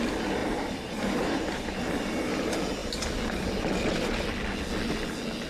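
Mountain bike riding along a dirt singletrack: steady tyre rumble and wind on the microphone, with a few sharp clicks and rattles from the bike.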